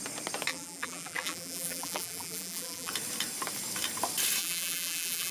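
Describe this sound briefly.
Camp cooking sounds in a string of short shots: small clicks and taps, and short stretches of hissing.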